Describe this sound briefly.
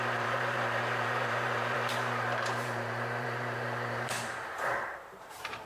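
Metal lathe started with the thin cast flywheel in the chuck.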